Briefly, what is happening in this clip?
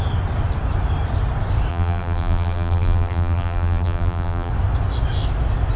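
Steady outdoor low rumble with faint, short bird chirps scattered over it at irregular intervals.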